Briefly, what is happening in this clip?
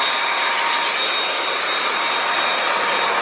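Dyson V8 Absolute cordless stick vacuum running with its soft roller cleaner head pushed across a hard tiled floor: a steady rush of air over a high motor whine.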